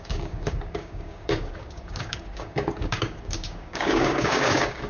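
Irregular plastic clicks and clacks as gel pens are picked through and handled in a clear plastic pen case, with one sharp click about a second in. About three and a half seconds in comes a second-long rustle of paper prints being slid on the desk.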